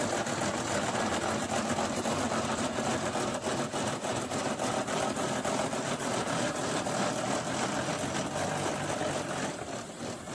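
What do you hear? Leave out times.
Power wheelchair's electric drive motor and reduction gearbox running as it drives over paving stones, with a continuous grinding rattle from the gearbox. This grinding is the fault the owner puts down to too little and low-grade grease inside the gearbox.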